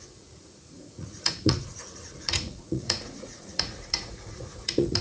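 Marker pen writing on a whiteboard: a faint, irregular series of short taps and strokes as the words are written out.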